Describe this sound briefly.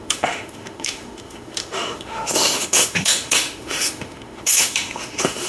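A person chewing spicy braised monkfish (agujjim) close to the microphone, with irregular sharp clicks of chopsticks against the plate.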